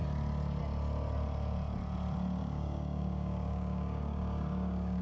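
Dinghy outboard motor running steadily under way.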